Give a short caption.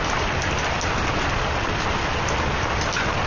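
Heavy rain falling steadily, a constant hiss with many sharp drop hits scattered through it.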